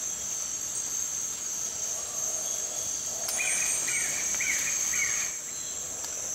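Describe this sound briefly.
Amazon rainforest insects keeping up a steady, high-pitched chorus.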